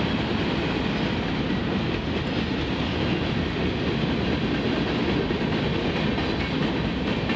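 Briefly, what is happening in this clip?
Freight cars of a Union Pacific freight train rolling past, their steel wheels running on the rails in a steady, loud wash of noise.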